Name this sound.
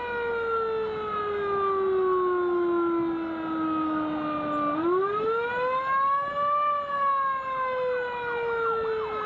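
siren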